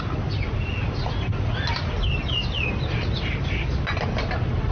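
A metal spoon clinking against bowls as salt is spooned into a bowl of water: a few sharp clinks, a small cluster about four seconds in and the loudest near the end. Birds chirp in short falling notes throughout the first part.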